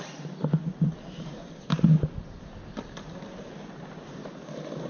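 Skateboard clacking on stone pavers: a couple of light taps, then a sharp smack about one and a half seconds in and another a second later. After that, the wheels roll over the pavement.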